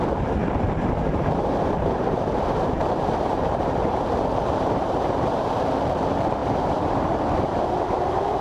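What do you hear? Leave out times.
Race car's V8 engine and road noise heard from inside the car's cabin, a loud steady din.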